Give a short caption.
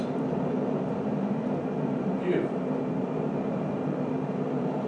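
Shrimp sizzling on a hot salt block in a Traeger pellet grill, over the grill's steady motor hum, with scattered clicks and pops.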